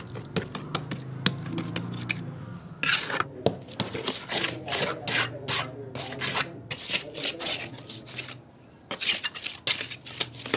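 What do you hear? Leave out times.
Steel trowel scraping and tapping on wet cement mortar as it is worked into a steel hexagon mould and smoothed flat: runs of quick, sharp scrapes and clicks with a couple of short pauses.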